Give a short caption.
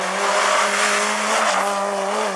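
Small hatchback rally cars driven hard through tight tarmac corners one after another, their engines revving up and falling back between gearshifts, with tyre squeal.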